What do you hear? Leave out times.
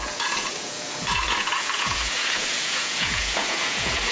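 Clams clattering into a hot sauté pan of fennel, garlic and oil.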